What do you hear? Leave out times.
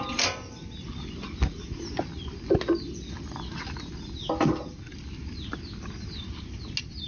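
Hand work on a power tiller's rubber V-belt and steel pulleys: scattered clicks and knocks as the belt is worked onto the pulley.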